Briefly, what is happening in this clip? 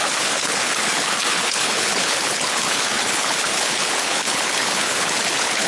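Steady rain falling on forest leaves: an even hiss with many scattered sharper ticks of individual drops.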